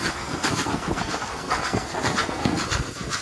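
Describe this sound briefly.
Steam locomotive under way, its exhaust chuffing in a fast, even beat over a steady steam hiss.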